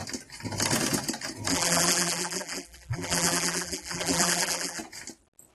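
Ordinary straight-stitch tailoring sewing machine, converted for embroidery, running and stitching through cloth held in a hoop: a faint, fast, even clatter of needle strokes in two long runs with a short break just past halfway, stopping about a second before the end.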